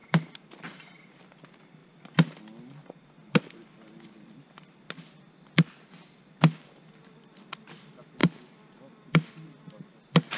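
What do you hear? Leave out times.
Knife chopping through a colobus monkey carcass's rib cage.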